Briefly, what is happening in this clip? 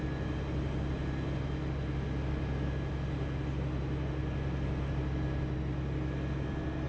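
Heavy engine running steadily at a constant speed, a loud, even low drone.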